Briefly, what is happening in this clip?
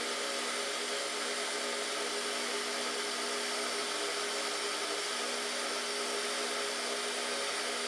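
Aldi metal-cutting bandsaw set up vertically, running steadily while its blade slowly cuts through a thick aluminium plate.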